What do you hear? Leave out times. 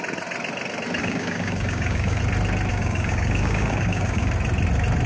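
Engine of a homemade log splitter running steadily at idle.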